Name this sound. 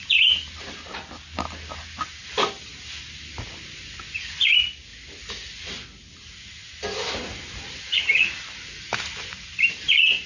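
bird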